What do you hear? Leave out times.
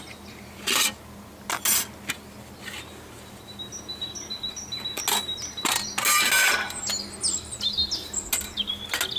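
Repeated sharp metal clinks and clacks as the panels of a folding steel Firebox stove are unfolded and fitted together, with birds chirping between them.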